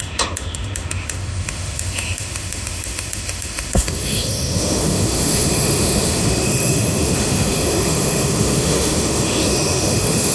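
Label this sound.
camp stove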